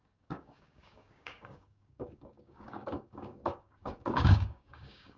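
Plastic knocks and clatter from a red canister vacuum cleaner's body being handled by a baby: a string of irregular knocks, with the heaviest thump about four and a half seconds in. There is no motor hum, so the vacuum is switched off.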